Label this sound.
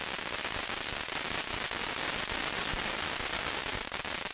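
firework fountain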